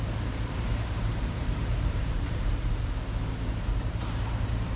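Steady rushing background noise with a low hum underneath and no distinct events.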